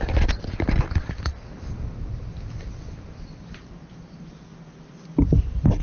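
Handling noise on the camera: knocks and rubbing as a hand grips and adjusts it, with a cluster of loud knocks near the end as the hand reaches right up to the lens.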